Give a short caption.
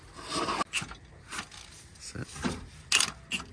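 Irregular metallic clunks, rattles and scraping as a gearbox is worked free and handled under a vehicle.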